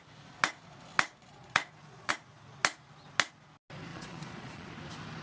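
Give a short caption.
A hand hammer striking red-hot steel rebar on a steel post anvil.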